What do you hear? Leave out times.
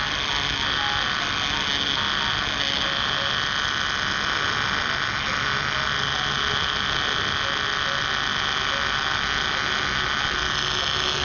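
Small handheld electric grinding tool buzzing steadily as its tip grinds the plastic edge of a SIM card adapter.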